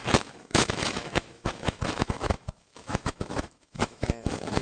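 Handling noise: a rapid, irregular run of sharp clicks and knocks.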